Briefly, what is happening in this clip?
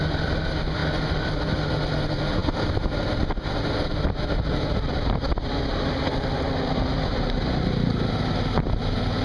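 Suzuki V-Strom motorcycle engine running steadily while riding along a road, under a constant rush of wind and road noise.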